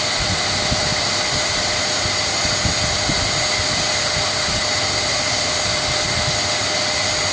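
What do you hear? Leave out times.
Dyson canister vacuum cleaner running steadily: an even rushing whir of air with a thin high whine on top.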